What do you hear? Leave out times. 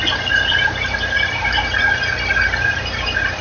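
Shiitake soy ginger sauce pouring and dribbling from a nearly empty glass bottle onto sliced onions and mushrooms in a pan.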